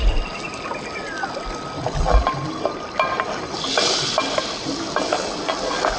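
Butter sizzling in hot oil in a cast iron skillet as a wooden spoon stirs and pushes it around, with a few sharp knocks of the spoon against the pan. The sizzle swells about three and a half seconds in.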